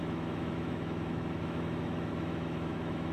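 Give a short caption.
Light aircraft's piston engine and propeller running at steady power, a constant droning hum heard from inside the cockpit.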